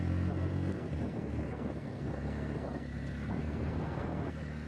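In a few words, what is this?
ATV engine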